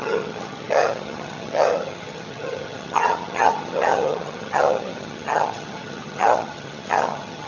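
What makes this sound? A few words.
dog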